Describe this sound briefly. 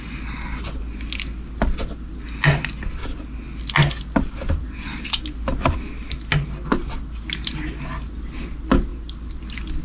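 Wet squishing of cooked meat and gizzards being broken up and stirred in a pot, with irregular knocks and scrapes of the utensil against the pot.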